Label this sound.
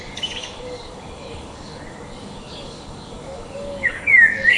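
bird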